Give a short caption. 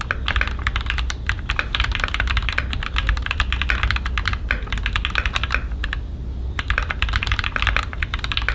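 Continuous fast typing on a Keychron Q4 60% aluminium mechanical keyboard with tactile Gateron G Pro Brown switches and Keychron OSA double-shot PBT keycaps, unmodded: a dense run of keystroke clacks, broken by a few short pauses.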